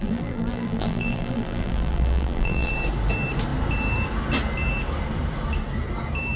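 Multimeter continuity tester beeping: a series of short, high beeps at irregular intervals, a few held for a fraction of a second, as the probes make and break contact. Each beep signals a closed circuit between the ground points being probed. A few light clicks of the probe tips come in between.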